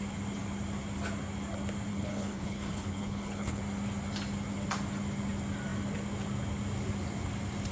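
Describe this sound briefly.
A steady low machine hum with a deeper rumble beneath it, and a few faint clicks scattered through.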